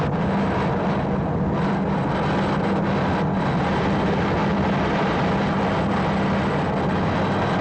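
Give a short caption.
Helicopter in level flight heard from inside the cabin: a loud, steady drone of engine and rotor noise with a faint thin high whine, unchanging throughout.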